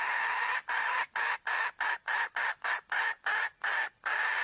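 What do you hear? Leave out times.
Red junglefowl calling.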